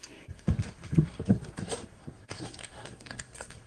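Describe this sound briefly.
Miniature dachshund puppy eating wet food from a bowl: faint, continuous chewing with many small irregular clicks.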